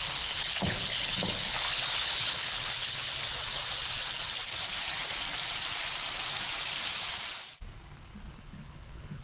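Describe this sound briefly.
A kitchen knife chopping raw chicken on a wooden cutting board, a series of uneven knocks.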